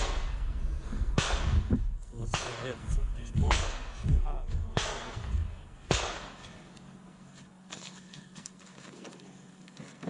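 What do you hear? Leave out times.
Ballistic gel blocks being handled and shifted on a folding table.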